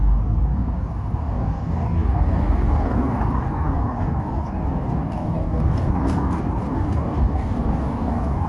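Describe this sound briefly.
Street traffic.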